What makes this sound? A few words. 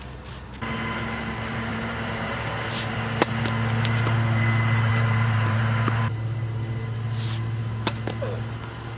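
tennis ball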